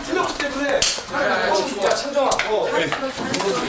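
Indistinct chatter from several voices, with a few sharp smacks scattered through it, the loudest about a second in.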